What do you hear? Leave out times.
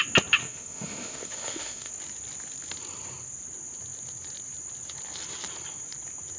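Insects droning steadily in a high, even tone.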